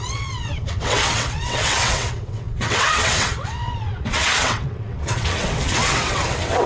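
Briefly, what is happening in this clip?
Nursing kittens mewing, several short, thin, high mews that rise and fall in pitch, with short rustling noises between them.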